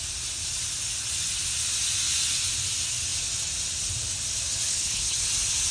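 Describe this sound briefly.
Steam hissing from the standing Hudswell Clarke locomotive No. 104.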